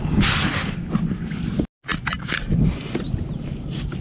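Wind rumbling on the microphone of a kayak on open water. After a short break, a quick run of sharp clicks and knocks: gear being handled at the kayak's deck, then softer rustling.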